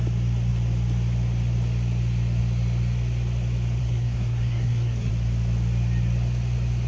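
A steady low hum with no change in level or pitch, over a faint background hiss.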